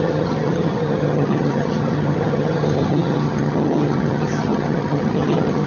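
Odakyu RSE 20000 series Romancecar electric train running, heard from the front cab: a steady rumble of wheels on rail, with sharp knocks over rail joints every second or so. A steady hum dies away about halfway through.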